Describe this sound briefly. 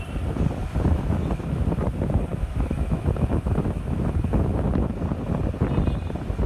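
Road noise from riding in a moving vehicle: a steady engine and tyre rumble with irregular low buffeting, typical of wind on the microphone.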